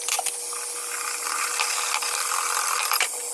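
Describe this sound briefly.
Kitchen prep sounds: a knife cutting on a wooden cutting board, an egg being cracked over a glass bowl, and scattered clinks and knocks of utensils.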